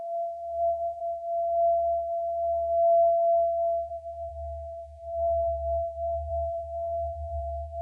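Feedback drone from an Empress ZOIA Euroburo running the Feedbacker patch, a reverb fed back into itself through a chain of EQ filters: a single steady, pure mid-pitched tone that swells and eases in loudness, over a faint low rumble.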